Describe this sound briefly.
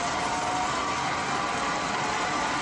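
Sawmill band saw running steadily with its engine, an even mechanical noise with no breaks.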